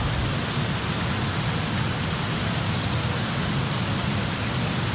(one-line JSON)
{"title": "Ulička III, Rakvice, Česko - moravian village", "date": "2020-04-15 19:35:00", "latitude": "48.85", "longitude": "16.82", "altitude": "161", "timezone": "Europe/Prague"}